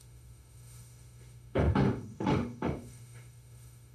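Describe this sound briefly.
Soft handling knocks and thumps while making nigiri sushi by hand: three dull knocks close together.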